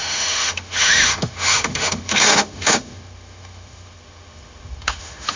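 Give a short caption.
Building-work noises on a wooden coop.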